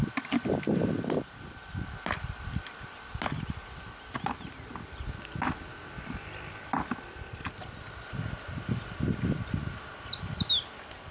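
An axe chopping into wood: five sharp strikes a little over a second apart, with rustling and shuffling of movement before and after them.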